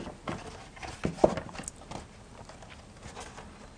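Hands pressing and handling a glued cardstock box on a wooden tabletop: a few soft taps and knocks in the first second and a half, the loudest about one and a half seconds in, then faint paper handling noise.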